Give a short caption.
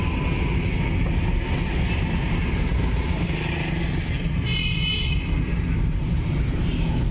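Steady low rumble of a car driving in dense city traffic, heard from inside the car.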